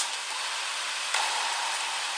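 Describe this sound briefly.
Tennis rackets striking balls in a rally at the net on an indoor hard court.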